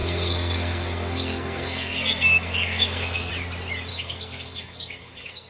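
Birds chirping and singing in short, quick calls over a steady low hum, the whole sound fading out gradually.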